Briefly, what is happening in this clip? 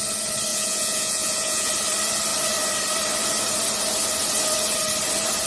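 DJI FPV drone's motors and propellers whining at a steady pitch over a constant rushing hiss, heard from a camera mounted on the drone itself.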